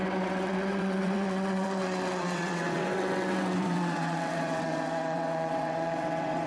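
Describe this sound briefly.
Bambino karts' 50cc two-stroke engines running around the track, more than one note at a time.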